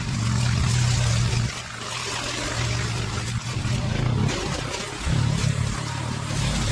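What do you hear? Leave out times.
Small petrol engines of a push mower and a line trimmer running as they cut tall overgrown grass and weeds.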